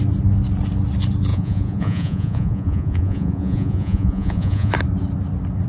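Fountain Tarot cards being slid one by one from the front of a hand-held fan to the back, with soft rustles and a few sharp card snaps, over a steady low hum.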